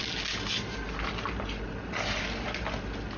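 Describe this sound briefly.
Fresh lettuce and spinach leaves being torn by hand and dropped into a plastic bowl.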